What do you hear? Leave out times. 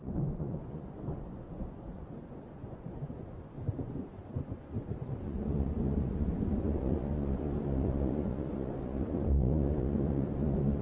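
Thunder rumbling.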